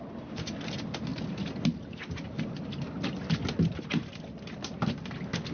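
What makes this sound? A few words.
knocking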